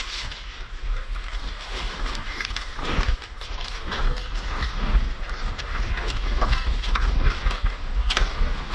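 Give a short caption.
Water splashing and sloshing against a surfboard, with steady wind rumble on an action camera's microphone and many short splashes from hand paddling. Later the rush of breaking whitewater grows as the board catches a wave and rides it in toward the shore.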